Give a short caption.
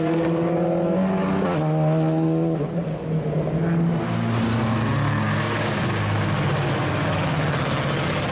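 TCR touring cars' 2-litre turbocharged four-cylinder engines at racing speed.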